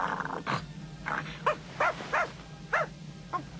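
Small terrier yapping over and over: short, high yaps that each rise and fall in pitch, about two or three a second, after a brief rush of noise at the very start.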